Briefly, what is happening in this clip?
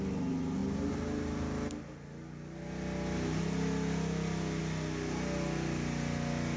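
LS3 6.2-litre V8 race engine, fed by a big carburettor on a tunnel ram intake, making a full-throttle dyno pull.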